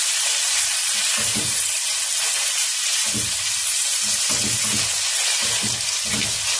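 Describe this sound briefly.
Diced chicken thighs sizzling steadily in butter in a nonstick skillet as they brown.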